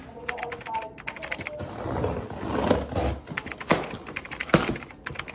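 A cardboard shipping box being handled and unpacked: a run of clicks, scrapes and rustles of cardboard, with two sharper knocks about three and a half and four and a half seconds in.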